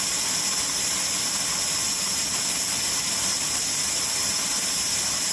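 Large vertical band saw running with a steady hiss, its blade spinning free with no cut into wood.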